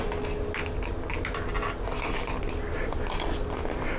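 Scattered small clicks and rustles of a plastic gaming headset and its cable being handled as the detachable boom microphone is worked out of its socket in the ear cup.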